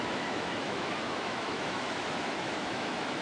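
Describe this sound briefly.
Ocean surf breaking on the shore, a steady rushing noise that does not let up.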